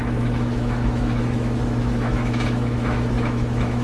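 A silicone spatula stirring linguine in a creamy sauce in a cast-iron skillet: soft, wet, irregular stirring sounds over a steady low hum.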